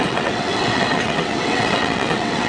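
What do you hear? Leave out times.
Japanese freight container train passing a level crossing.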